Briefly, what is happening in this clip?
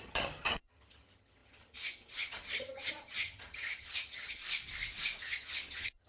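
Mason's hand tools working brick and mortar.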